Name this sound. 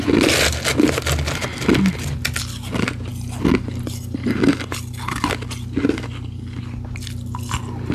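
ice chewing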